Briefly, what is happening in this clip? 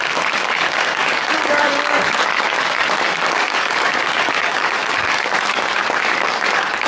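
Concert audience applauding steadily at the close of a live solo violin piece.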